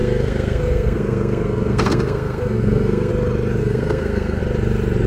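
FF Industrial FF12 mini excavator's small engine running steadily as it digs with its bucket, with a single sharp clack about two seconds in.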